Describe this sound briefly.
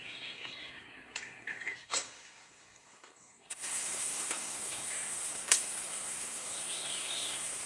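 Swamp ambience: a few bird chirps and light clicks.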